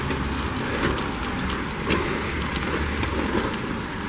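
Street traffic on a wet city road: a steady rumble, with a louder hiss of passing tyres about two seconds in.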